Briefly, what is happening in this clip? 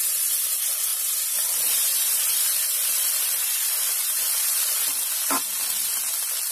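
Rice sizzling in hot oil in a wok as it is tipped in and spread, a steady hiss.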